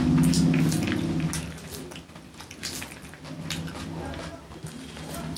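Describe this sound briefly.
Close-up eating sounds: chewing and the wet squish of rice being mixed by hand with curry, heard as scattered soft clicks and smacks.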